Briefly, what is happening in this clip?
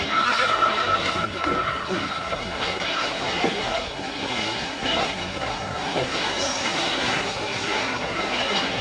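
Excursion train moving, heard from an open passenger car.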